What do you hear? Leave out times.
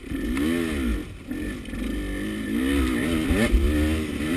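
KTM 200 two-stroke enduro bike engine revving up and down repeatedly as it is ridden through the woods.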